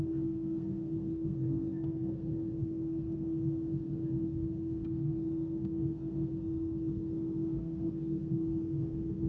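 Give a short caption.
Airbus A320's twin jet engines at low power heard inside the cabin while taxiing: a steady low rumble with a constant hum-like tone over it.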